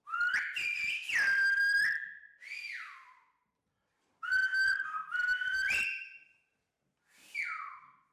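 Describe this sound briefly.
A man whistling Silbo Gomero, the whistled language of La Gomera, with fingers in his mouth. Loud whistled phrases with pitches that glide and step up and down come one after another with short pauses between them, in the call form used to hail people by name.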